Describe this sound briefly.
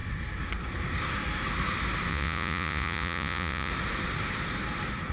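Wind rushing over a GoPro's microphone in paraglider flight.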